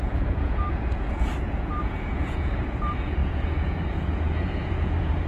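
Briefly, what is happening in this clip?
Steady low rumble of a freight train running on after it has passed.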